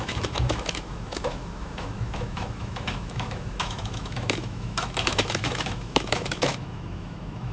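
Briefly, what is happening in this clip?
Dense, irregular clicking of keys being typed.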